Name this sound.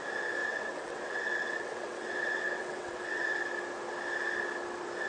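insects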